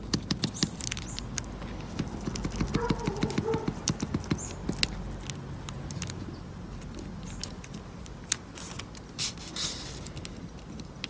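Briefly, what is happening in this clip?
Small metal clicks and rattles from a dimple lock cylinder worked by hand, its core being jiggled to free a top pin trapped in the circlip channel.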